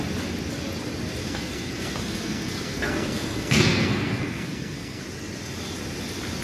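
Steady machinery din of a factory hall, with one loud sudden bang about three and a half seconds in that rings out and fades over about a second.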